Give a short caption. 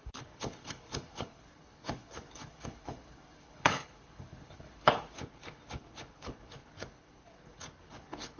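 Chef's knife chopping green bell pepper on a plastic cutting board.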